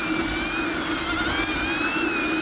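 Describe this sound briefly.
1996 Yamaha Phazer snowmobile's two-stroke engine running at speed along the trail, its whine rising and falling again and again as the throttle changes.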